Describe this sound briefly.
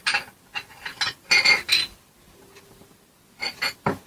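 Pieces of a toy tea set, cups and plates, being handled and clinking against each other in short clusters.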